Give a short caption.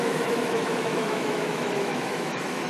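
Madrid Metro trains in an underground station.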